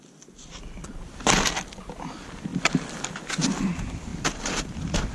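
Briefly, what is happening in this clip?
Ski touring gear handled on snow.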